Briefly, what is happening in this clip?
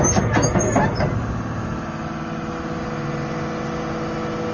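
Emissions-deleted diesel engine of a Tigercat 880D log loader running at idle.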